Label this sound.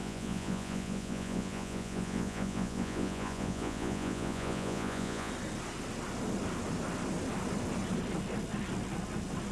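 train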